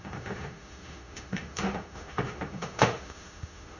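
Paint tubes and a palette knife handled at a painting palette: a few light knocks, clicks and short scrapes, the sharpest knock about three seconds in.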